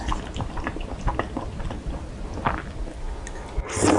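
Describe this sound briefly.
Close-miked eating: chewing a mouthful of cream pasta noodles with many small wet clicks, broken by a few louder slurps of the noodles.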